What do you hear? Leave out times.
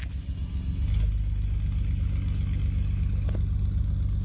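Nissan Skyline GT-R (R33)'s RB26DETT twin-turbo straight-six idling steadily.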